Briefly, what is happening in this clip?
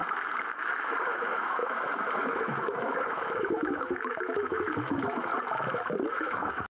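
Shallow sea water over a pebble bottom, heard underwater through a waterproof camera.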